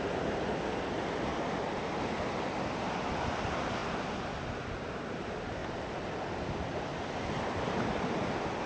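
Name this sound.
sea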